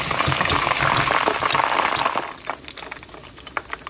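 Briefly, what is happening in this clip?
Chicken drumsticks frying in hot oil: a steady sizzle with dense crackling.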